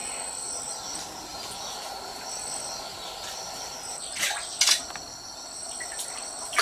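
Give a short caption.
Insects chirring steadily in several high-pitched tones.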